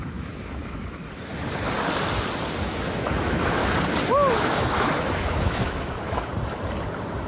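Wind buffeting the microphone, then, about one and a half seconds in, ocean surf breaking and washing in on a beach. About halfway through comes a short high cry that rises and falls.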